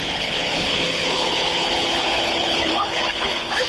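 Idling police vehicles: a steady engine hum with a high hiss, and faint voices in the background near the end.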